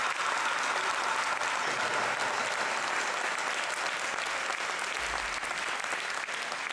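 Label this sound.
audience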